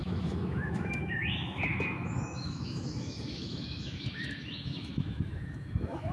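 Small birds chirping: a run of short, quick call notes starting about half a second in and lasting a few seconds, over low steady background noise. A couple of faint knocks near the end.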